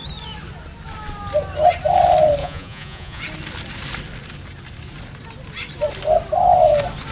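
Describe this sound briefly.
Zebra doves.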